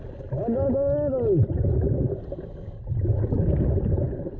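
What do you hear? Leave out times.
Scuba diver's regulator breathing underwater.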